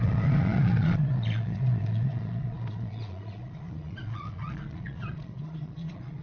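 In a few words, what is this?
engine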